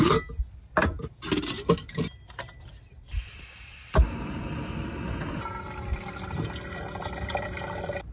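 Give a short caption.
A small canister camp stove with its insulated cook pot: the pot and lid are handled with a run of clicks and light knocks.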